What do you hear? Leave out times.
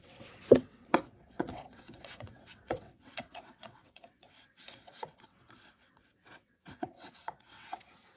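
Cardstock being handled and cut on a Fiskars paper trimmer: scattered sharp clicks and knocks with rubbing and scraping of paper between them.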